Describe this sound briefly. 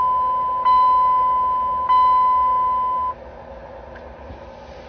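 A 2008–2010 Dodge Journey instrument cluster's warning chime sounding as the cluster powers up.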